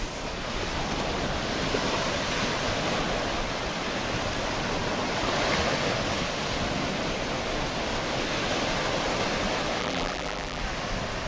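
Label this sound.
ocean waves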